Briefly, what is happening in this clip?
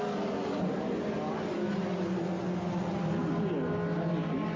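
Race truck engines running hard in a pack, several engine notes overlapping at once.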